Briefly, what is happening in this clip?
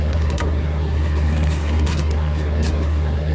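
Semi-truck diesel engine idling steadily, heard from inside the cab as a constant low hum.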